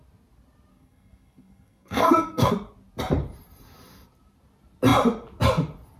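A person coughing: a burst of three coughs about two seconds in, then two more about five seconds in.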